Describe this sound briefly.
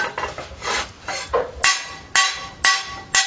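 Hand hammer blows on a large steel disc-plough blade resting on a post anvil, the blade ringing after each blow. A few uneven strikes come first.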